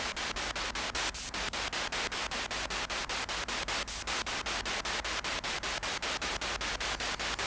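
Radio-sweep ghost box hissing static through a small amplifier speaker. The static is chopped into rapid, even pulses, about seven a second, as the receiver scans from station to station. This is the scanning noise that is listened to for voice-like answers in a transcommunication session.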